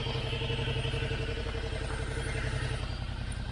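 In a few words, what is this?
motorcycle engine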